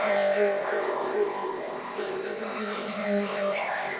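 Race car engines running at high revs, their pitch rising and falling with throttle and gear changes.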